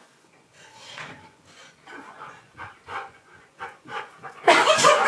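Husky-malamute dog panting in quick, even breaths, faint at first and much louder from about four and a half seconds in.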